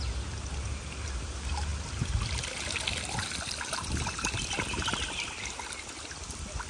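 Water streaming and splashing off a cast net as it is hauled up out of shallow river water, the splashing thickening about two seconds in.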